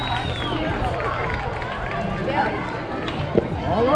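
Voices of spectators and players calling out across a youth baseball field, over a steady low outdoor hum. A single sharp smack sounds about three and a half seconds in.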